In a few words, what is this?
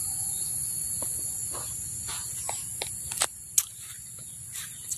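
insects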